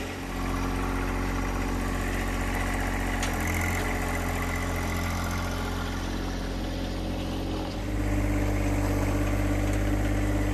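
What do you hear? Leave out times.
John Deere 2025R compact tractor's three-cylinder diesel engine running steadily, with small shifts in its tone a couple of times.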